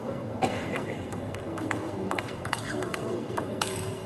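Table tennis rally: the celluloid ball clicks sharply off the bats and the table, a quick run of separate ticks starting about half a second in, with the loudest hits near the end.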